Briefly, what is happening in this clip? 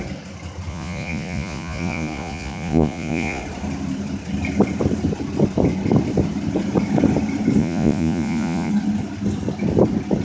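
Chevrolet 350 V8 in a 1969 C10 pickup running warm after a cold start.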